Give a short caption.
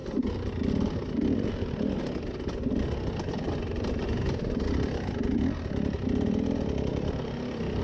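Enduro motorcycle engine revving in short, uneven blips of the throttle, again and again.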